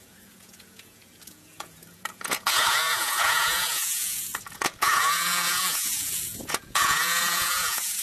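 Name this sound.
jigsaw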